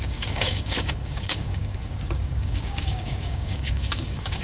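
Hands handling the string of nickel-cadmium cells from a dismantled 12-volt drill battery pack: a few scattered sharp clicks and light rustles over a low steady hum.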